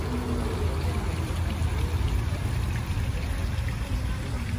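Water from a tiered garden fountain splashing steadily into its basin, under a low rumble.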